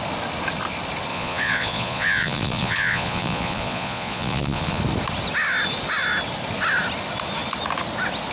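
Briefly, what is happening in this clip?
Birds calling: runs of short, harsh calls repeating in bursts over and over, with a few sharp clicks between them.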